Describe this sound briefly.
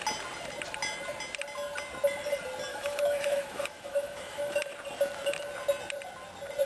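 Bells worn by a grazing flock of sheep clanking irregularly and continuously as the animals move.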